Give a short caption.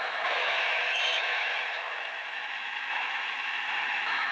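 O-gauge model train running on three-rail track: a steady clatter and rattle of wheels and running gear.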